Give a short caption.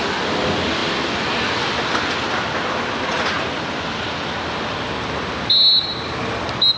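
Road traffic.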